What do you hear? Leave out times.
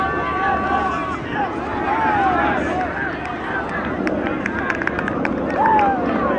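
Players' voices outdoors: overlapping chatter and shouting.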